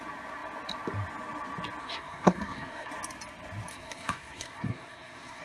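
Light metallic clicks and taps of clarinet keys being handled and fitted against the upper joint, a few seconds apart, the sharpest about two seconds in, over a faint steady hum.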